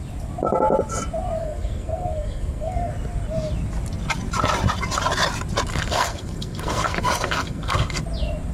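Wet rubbing and mixing of fish pieces by hand with turmeric and spices in a clay bowl, in bursts over the second half. Birds call repeatedly in the background, with one loud, short call about half a second in.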